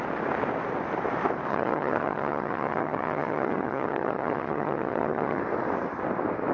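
Steady wind noise rushing over a cyclist's head-mounted camera microphone while riding.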